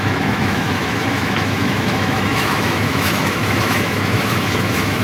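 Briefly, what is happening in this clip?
Mapo tofu sauce sizzling and bubbling steadily in a wok as cornstarch slurry is stirred in.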